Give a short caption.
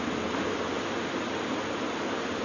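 Marker writing on a whiteboard.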